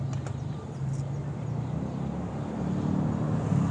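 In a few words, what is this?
engine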